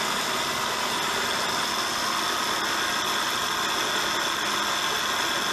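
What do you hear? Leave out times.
Hartford vertical milling machine running steadily, its spindle motor and head giving a constant hum made of several steady tones.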